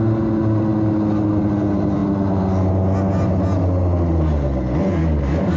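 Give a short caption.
A Goped scooter's small two-stroke engine running at high revs, its note sliding steadily down as the revs fall from about 10,700 to about 4,500 rpm.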